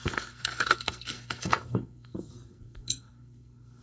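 A die-cast toy car being handled and set down on a hard tabletop. A run of light clicks and taps is followed by one sharp click about three seconds in.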